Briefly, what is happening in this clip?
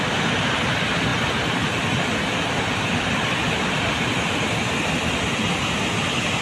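Water rushing steadily through a dam's open spillway gates as the reservoir releases floodwater. It makes one constant noise with no breaks.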